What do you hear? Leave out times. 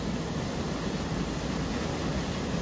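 Steady rushing of a powerful jet of water shooting from a dam outlet and crashing into the creek below.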